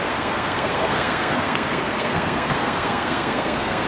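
Steady outdoor noise with indistinct voices mixed in, and no single distinct event standing out.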